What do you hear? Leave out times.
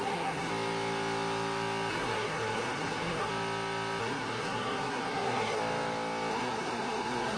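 Philips Assembleon CSM 60V pick-and-place machine powered up, giving a steady hum and whir made of many held tones, a few of which shift briefly in pitch now and then.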